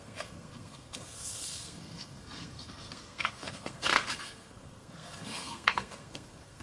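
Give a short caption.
Pages of a large hardcover photobook being turned by hand.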